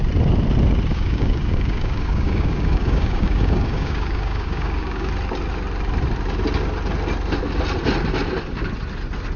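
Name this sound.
tractor engine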